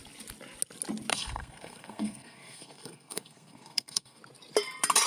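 A metal ladle stirs chicken curry in a metal cooking pot, with scattered sharp clinks against the pot and sloshing of the liquid. A louder, denser clatter comes near the end.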